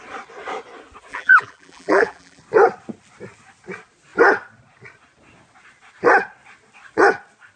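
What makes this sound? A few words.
dog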